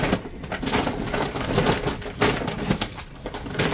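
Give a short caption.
Irregular rustling and handling noises as skeins of yarn are gathered and laid out on a table.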